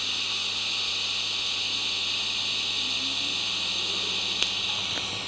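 DC TIG welding arc on stainless steel, setting a tack weld without filler wire: a steady hiss with a low hum underneath, easing slightly near the end as the arc shuts off.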